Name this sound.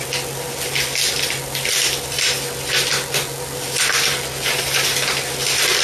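paper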